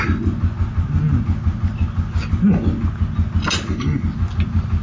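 A motor running steadily with a low, even throb. A short low sound comes about two and a half seconds in, and a sharp click a second later.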